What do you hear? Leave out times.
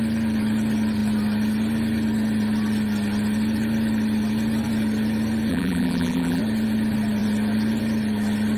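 Ferrari 512 TR's flat-twelve engine idling steadily.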